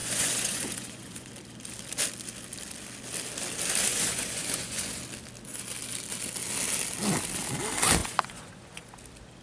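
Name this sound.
cat tunnel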